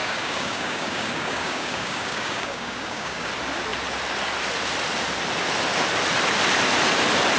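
Sea surf washing in over rocks and pebbles on a rocky shore: a steady rush of water that swells louder about six and a half to seven and a half seconds in, then cuts off suddenly near the end.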